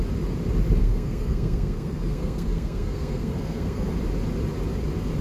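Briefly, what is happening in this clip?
Low rumble of a car's engine and cabin as picked up by a dashcam, steady while waiting in traffic.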